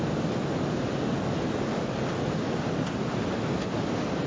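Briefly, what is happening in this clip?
Roar of a huge waterfall, Iguazú Falls.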